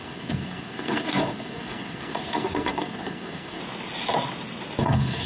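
Handling noise from a leather briefcase being opened and its contents moved: scattered soft knocks, rubs and clicks, with a sharp click about a second in and a duller knock near the end.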